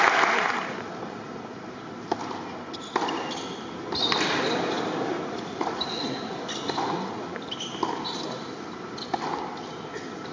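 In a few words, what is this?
tennis rally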